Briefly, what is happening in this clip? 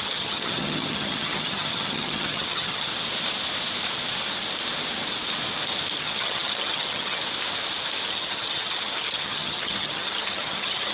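Steady rain falling in a thunderstorm, an even hiss, with a few sharp single drip taps close by.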